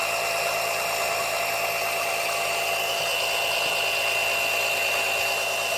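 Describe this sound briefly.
Small motor-driven oil suction pump running continuously with a steady whine as it draws oil up the dipstick tube, pulling air rather than an even flow of oil.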